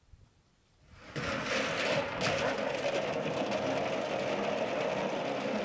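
Metal drum rolled off its platform and down a metal ladder-ramp onto the ground. It makes a loud, continuous clattering rumble that starts about half a second in and lasts about five seconds.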